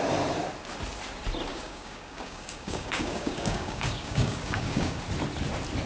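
Hoofbeats of a Peruvian Partblood filly and her grey mare on soft dirt footing: irregular, muffled thuds and knocks that become more frequent about three seconds in.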